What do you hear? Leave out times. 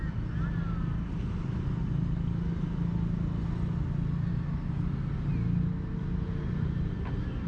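Steady low engine drone of motor traffic running through the whole stretch.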